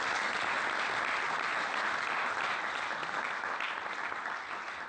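Audience applauding: a dense spell of clapping that gradually tapers off near the end.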